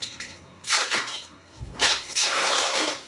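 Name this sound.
packing tape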